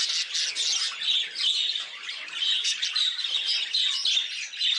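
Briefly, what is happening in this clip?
Budgerigars chattering and warbling without pause, a dense stream of quick high chirps and squawks.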